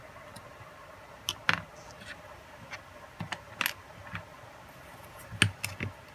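Small parts of a DJI Phantom 3 gimbal, plastic and metal, being handled on a cutting mat: irregular light clicks and knocks, the loudest about one and a half seconds in and about five and a half seconds in.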